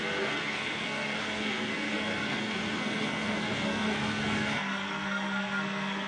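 Steady mechanical whir and hum of a spray-boom calibration rig with rotary atomizers running. About four and a half seconds in it shifts abruptly to a slightly lower hum with less hiss.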